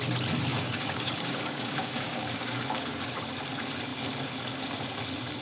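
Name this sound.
liquid pouring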